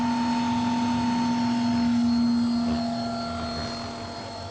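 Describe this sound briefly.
Large radio-controlled scale model CH-113 Labrador tandem-rotor helicopter running.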